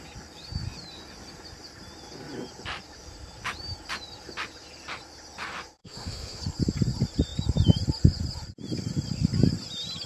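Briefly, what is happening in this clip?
Crickets trilling steadily, with short chirping bird calls over them and a few sharp clicks.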